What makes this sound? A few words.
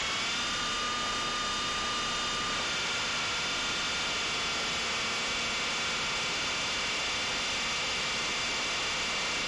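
RC helicopter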